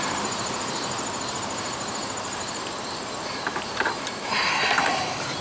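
Small clicks and rustling of hands pushing a spade electrical connector onto a car starter, ending in a sharp click near the end. A faint, high, evenly pulsed trill runs behind it for the first half.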